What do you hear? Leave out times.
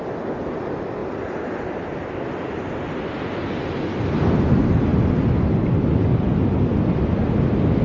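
Surf washing on a beach, with wind buffeting the microphone.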